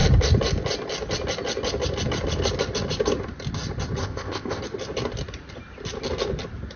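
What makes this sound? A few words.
ratchet wrench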